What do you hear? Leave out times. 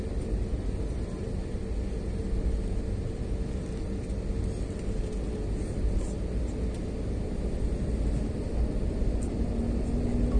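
Airliner jet engines heard from inside the cabin.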